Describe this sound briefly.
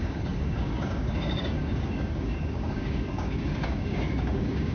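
Freight train of boxcars rolling steadily past, with a loud, continuous rumble of steel wheels on the rails.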